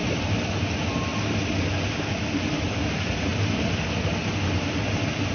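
Steady rushing of flowing river water, an even noise with a low rumble and a hiss, unchanging throughout.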